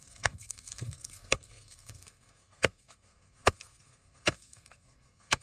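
Axe chopping a hole in thin sea ice: about six sharp blows, roughly a second apart.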